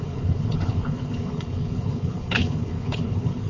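Truck driving slowly over a rough dirt track, a steady low rumble heard from inside the cab, with a few short sharp ticks, the clearest about two and a half seconds in and near the end.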